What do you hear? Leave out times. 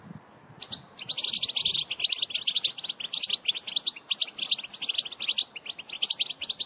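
European goldfinch singing.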